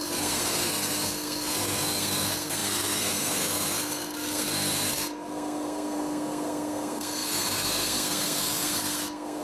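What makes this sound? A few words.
bench grinder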